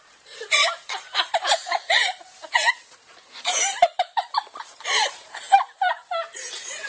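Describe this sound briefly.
Laughter and giggling in short, repeated bursts.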